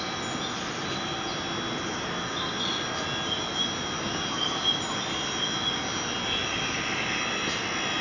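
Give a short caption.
Electric commuter train standing at a station platform, giving a steady hum with several thin high whining tones, likely from its on-board machinery such as air-conditioning units and electrical equipment.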